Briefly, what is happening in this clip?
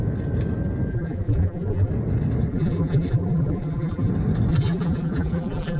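DB class 232 'Ludmilla' diesel locomotive accelerating, heard from inside its cab: a continuous low rumble from its V16 diesel engine under load, growing gradually louder.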